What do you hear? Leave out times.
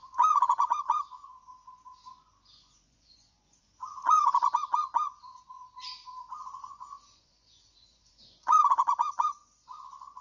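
Zebra dove singing.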